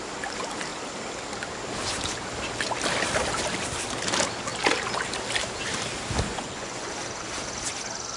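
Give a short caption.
River water splashing and trickling around people wading, faint.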